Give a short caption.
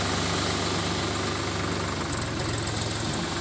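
Sonalika tractor's diesel engine running steadily while it works the trolley's hydraulic tipper to dump a load of soil.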